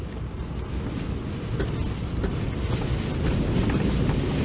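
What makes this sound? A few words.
ocean surf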